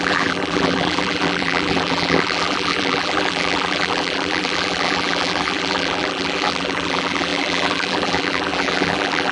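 Steady rushing outdoor noise at a constant level, with a short held voice-like call near the end.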